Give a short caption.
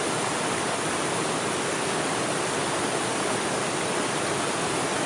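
Whitewater rushing and splashing over rocks in a small waterfall, a steady, unbroken rush of water.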